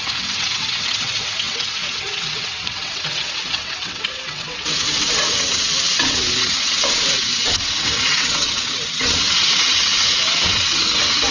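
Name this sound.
frying food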